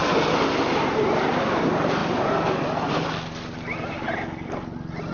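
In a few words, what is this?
RC truck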